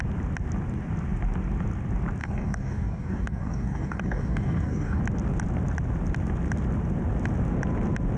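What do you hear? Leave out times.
Wind buffeting the microphone while cycling through a snowstorm: a loud, steady low rumble with many small sharp ticks scattered through it.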